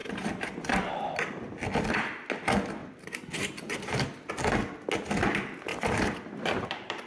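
A thin metal tool scraping and picking at packed dirt and rust in the hole worn through the bottom of an excavator's dozer blade, making quick, irregular clicks and scratches. The hole was worn into the blade because its cutting edge had worn away completely.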